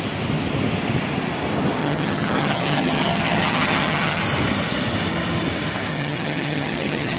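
Steady rushing noise of fast floodwater and wind, mixed with road traffic passing on the bridge. A vehicle horn cuts off right at the start.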